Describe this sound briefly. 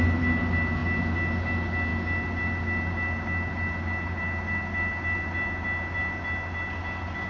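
Railroad grade-crossing bell ringing steadily while the Metrolink train clears the crossing.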